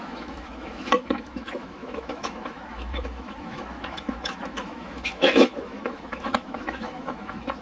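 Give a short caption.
Close-miked eating of a sweet milk-tea soup with purple rice and glutinous rice balls: wet chewing and lip-smacking with many small clicks, and a ceramic spoon clinking and scraping in the bowl.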